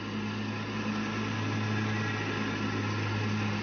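A parked vehicle's engine idling steadily, heard from inside the cabin: a constant hum with an even hiss over it.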